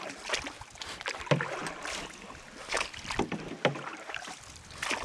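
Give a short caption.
Canoe paddles dipping and pulling through calm river water, with irregular splashes and drips at each stroke.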